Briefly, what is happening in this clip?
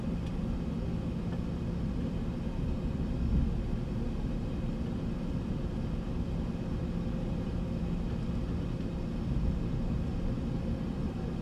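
Steady low rumble and hum in a Boeing 717's cockpit as it taxis slowly into the gate with its engines at idle for the cool-down before shutdown.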